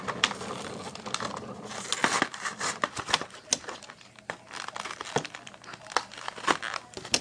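Clear plastic packaging crinkling and crackling as it is handled, with irregular sharp clicks scattered throughout.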